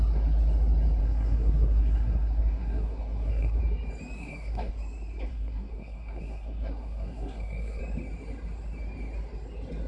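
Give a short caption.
Diesel-electric locomotive (CNR CKD8H) sounding its horn in two blasts.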